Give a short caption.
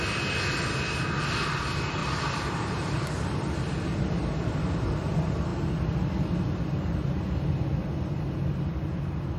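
Delta Boeing 737's jet engines running steadily as the airliner rolls along the runway: a loud even rush of engine noise over a low hum.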